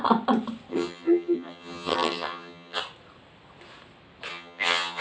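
Stifled laughter and breathy snorts from people eating, with a few murmured words early on and a short click about three seconds in.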